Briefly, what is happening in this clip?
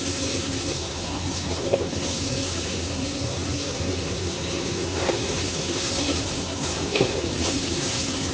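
Peppers and meat sizzling steadily as they are stir-fried in an iron wok over a high flame.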